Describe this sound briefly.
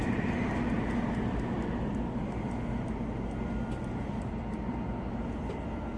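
N700A Shinkansen cruising, heard from inside the passenger cabin: a steady rumble of running and wind noise, with a faint high whine that comes and goes.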